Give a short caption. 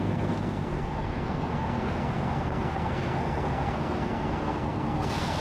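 Steady road traffic and vehicle engine noise.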